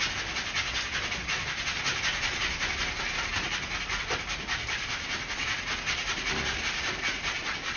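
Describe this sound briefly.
A paintbrush twirled back and forth between gloved palms inside a tub: a faint, steady rubbing with fine rapid ticking, as turps is spun out of the bristles of a hardened brush being cleaned.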